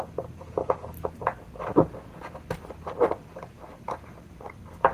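Fingers handling a small plastic ink sample vial and its cap: a string of light, irregular clicks and taps, sharpest about two seconds in and again near the end.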